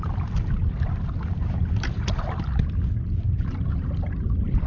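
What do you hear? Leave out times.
Small waves slapping and trickling against a kayak hull, with wind buffeting the microphone as a steady low rumble.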